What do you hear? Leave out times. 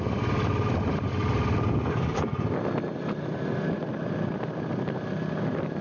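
A road vehicle running along the road, heard from on board: steady engine and road rumble with wind noise.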